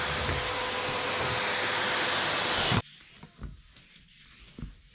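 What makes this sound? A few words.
vacuum cleaner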